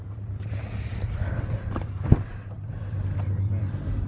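Handling noise in a car's back seat: a rustle, then one sharp knock about two seconds in, over a steady low hum.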